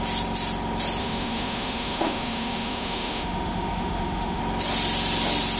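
Spray gun with a 1.2 mm nozzle spraying clear coat, a compressed-air hiss: a few short trigger pulls about half a second in, then a long pass of a couple of seconds, a pause, and another pass starting about four and a half seconds in. A steady hum runs underneath.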